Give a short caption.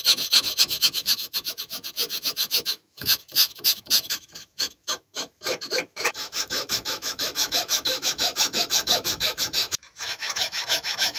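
A flat metal file rasping across a wooden knife-handle blank, shaping it with rapid back-and-forth strokes.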